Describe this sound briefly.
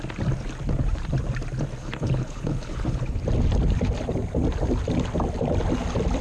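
Wind buffeting the microphone over water lapping and splashing irregularly against a plastic kayak hull at sea.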